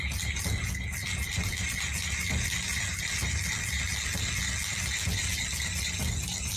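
Mini USB hand-crank dynamo generator cranked continuously by hand, its small gears and dynamo whirring with a steady thin whine, while it charges a cell phone.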